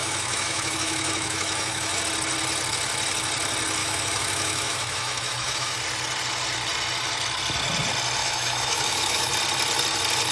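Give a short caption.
Drill press spinning a StewMac Safe-T-Planer disc cutter over a wooden block: a steady motor whir with a hiss.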